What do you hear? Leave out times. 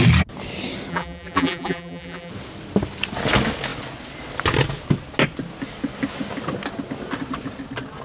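Scattered clicks and knocks.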